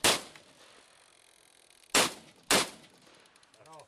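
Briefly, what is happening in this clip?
Rifle shots fired during a practical rifle stage.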